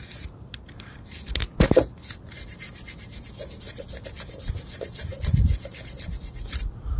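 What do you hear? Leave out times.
Toothbrush scrubbing grime off a motorcycle brake caliper and its pistons in short, irregular strokes.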